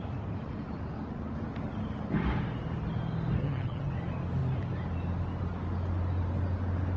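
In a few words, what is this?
machine hum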